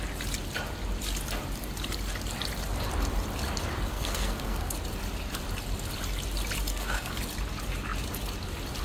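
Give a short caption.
Water running from a garden hose and splashing as it is used to rinse the face and body, a steady trickle broken by short splashes.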